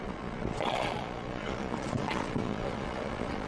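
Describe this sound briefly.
Tennis ball struck back and forth in a rally on a grass court.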